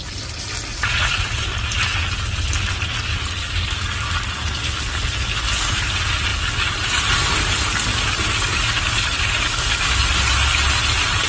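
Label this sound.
frying fish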